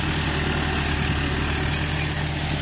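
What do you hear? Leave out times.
Tractor engine running steadily under load while pulling a mounted disc plough through the soil, with an even low drone.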